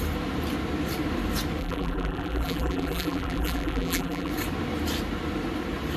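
A metal fork scraping gel out of a cut aloe vera leaf: short, scratchy strokes about once or twice a second, irregularly spaced, over a steady low background hum.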